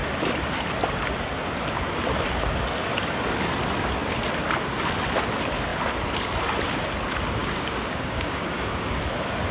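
Gentle ocean surf washing steadily onto a sandy beach: a continuous hiss of small breaking waves with no single loud crash, and a few faint ticks scattered through it.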